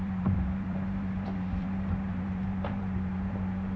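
Steady electrical hum with a low hiss under it, broken by a few faint clicks.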